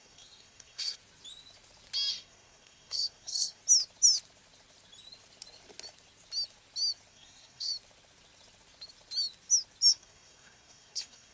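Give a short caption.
Red canary chick giving thin, very high chirps in quick runs of two to five, with short pauses between runs: the begging calls of a nestling being hand-fed.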